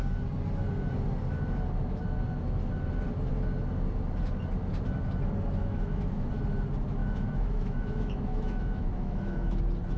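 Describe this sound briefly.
Case 800C motor grader's diesel engine running steadily.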